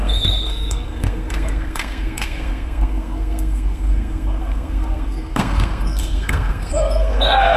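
A volleyball bounced several times on a hardwood gym floor. Two sharper hits follow, about five and six seconds in, with voices rising near the end.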